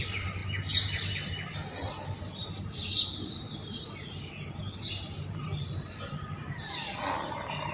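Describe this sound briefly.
Birds chirping.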